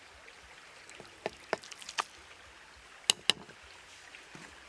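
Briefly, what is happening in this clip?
Wooden pestle pounding salt and seasoning in a wooden mortar.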